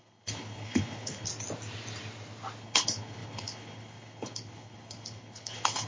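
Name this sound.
clicks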